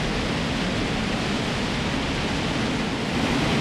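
Hermeus Chimera turbine-based combined-cycle engine running on a test stand: a steady, even rush of noise that grows slightly louder near the end.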